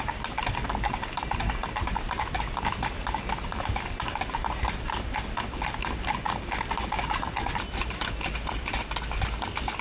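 Hooves of several ridden horses clip-clopping on a hard lane, a dense, uneven patter of sharp clicks.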